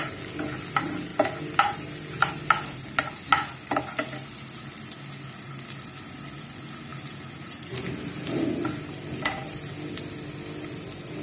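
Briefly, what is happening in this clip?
Chopped onion and garlic frying in a nonstick pan, with a steady sizzle. Frequent short clicks and scrapes come from a wooden spatula stirring them against the pan.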